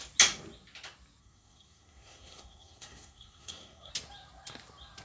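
Several cats eating cooked rice from one shared bowl: scattered small wet clicks and smacks of chewing, with one sharp click about half a second in.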